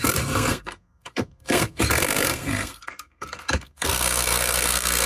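Milwaukee Fuel compact cordless impact driver backing out the mounting bolts of an airbag control module. It runs in several short bursts, then a steady run of about a second and a half near the end.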